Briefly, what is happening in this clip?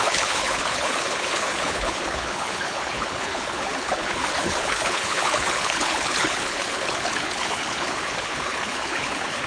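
Small rocky woodland stream running over stones and trickling into a pool: a steady rush of flowing water.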